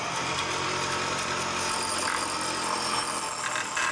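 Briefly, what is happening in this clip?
Handheld power grinder at high speed grinding down the corner of a steel engine part so that it clears: a high whine over a grinding rasp.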